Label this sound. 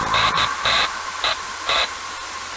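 static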